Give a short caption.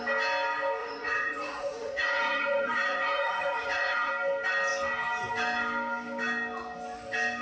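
Church bells rung by hand with pull ropes, struck again and again so that their tones overlap and ring on in a continuous peal.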